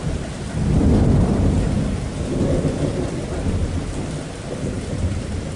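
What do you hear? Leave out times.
Steady rain falling.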